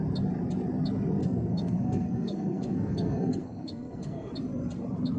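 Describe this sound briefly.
Truck engine running, heard inside the cab as the truck pulls across a junction onto a highway.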